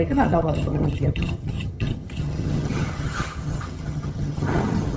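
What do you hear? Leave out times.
A metal spoon clicking and scraping in a kadai.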